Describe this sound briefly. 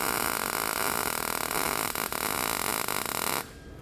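MIG welding arc on mild steel, fed with 0.031-inch ER70S-6 solid wire, crackling and hissing steadily in several runs of bead.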